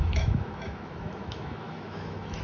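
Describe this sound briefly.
Close-miked eating of rice and fish curry by hand: wet chewing and squishing in two spells, scattered with small sharp clicks of the mouth and fingers.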